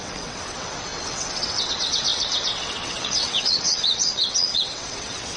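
Water rushing steadily over a rocky stream, with a small songbird singing over it. About one and a half seconds in comes a fast trill, then a run of quick, sharp chirps, the loudest sounds here, that stop about a second before the end.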